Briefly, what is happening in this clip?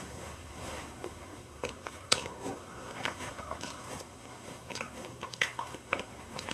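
Close-miked chewing and mouth sounds of eating soft, cream-filled pandoro dipped in powdered sugar.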